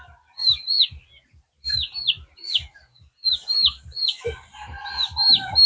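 Chickens peeping: repeated short, high, falling notes, mostly in pairs, with some lower clucking near the end and soft low thuds underneath.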